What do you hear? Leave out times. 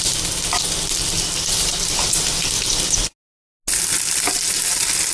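Diced capsicum and onion sizzling and crackling as they sauté in hot oil in a nonstick frying pan, with a wooden spatula stirring and tapping against the pan now and then.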